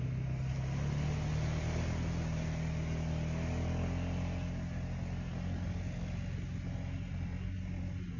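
A vehicle engine running steadily under way, with a rushing haze of wind and tyre noise. Its pitch eases up slightly about half a second in and dips near the end.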